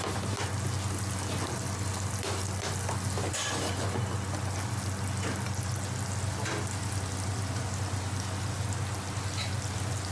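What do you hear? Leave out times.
Sliced onions and green chillies frying in oil in a pan on high gas, sizzling, while a metal spoon stirs them and scrapes and knocks against the pan several times. A steady low hum runs underneath.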